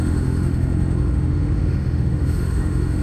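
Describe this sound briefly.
Kawasaki ZX-6R 636 inline-four engine running at steady revs while riding.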